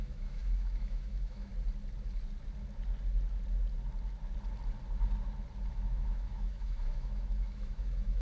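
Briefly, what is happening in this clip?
Wind buffeting the microphone, a steady low rumble that rises and falls in gusts, over small waves lapping and splashing against shoreline rocks.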